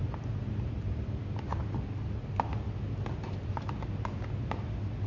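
Irregular light clicks and taps of a plastic container knocking and scraping against a steel mixing bowl as mashed avocado is emptied into cake batter, over a steady low hum.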